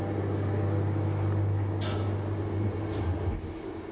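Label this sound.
hydraulic elevator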